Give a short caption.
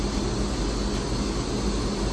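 Steady low hum and rumble inside a railway passenger coach.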